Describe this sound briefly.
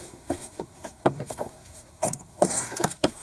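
Plastic air-intake duct and airbox being wiggled and pulled free in an engine bay, giving irregular knocks and rattles of hard plastic and rubber.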